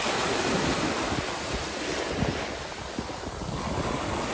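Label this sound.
ocean waves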